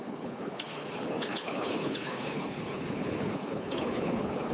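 Heavy machinery running with a loud, steady rumble, with a few sharp metallic knocks about a second in, around two seconds in and near four seconds.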